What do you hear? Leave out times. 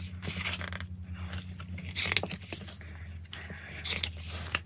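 Pages of a photo book being turned and handled by hand: a string of soft paper rustles and flicks, over a steady low electrical hum.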